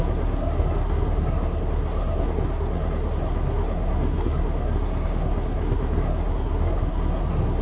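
Single-engine light aircraft's propeller engine idling steadily, heard close up from the engine cowling.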